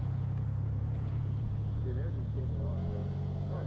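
Suzuki DR-Z400 supermoto's single-cylinder four-stroke engine idling steadily, its low note shifting up a little about three seconds in. Faint voices talk over it in the second half.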